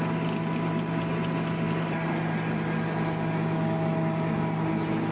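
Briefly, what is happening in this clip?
Tractor engine running steadily under load, driving a PTO forage harvester that chops standing maize for silage and blows it into a trailer.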